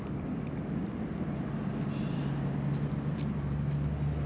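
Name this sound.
engine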